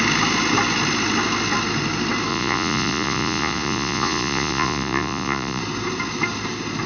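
Fiat 640 tractor's diesel engine running steadily under load as it pulls a disc harrow through sand, slowly fading as the tractor moves away, with faint scattered ticks.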